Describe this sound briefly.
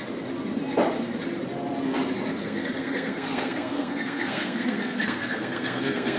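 Pencils scratching on paper during drawing, with a few short sharp knocks scattered through.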